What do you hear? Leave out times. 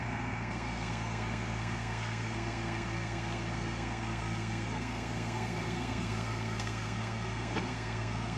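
JCB 3DX backhoe loader's diesel engine running steadily while the backhoe arm digs soil, with a few faint knocks.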